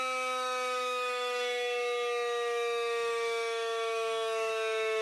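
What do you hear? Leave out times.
Federal Signal C5 siren sounding: it starts abruptly with a fast rise.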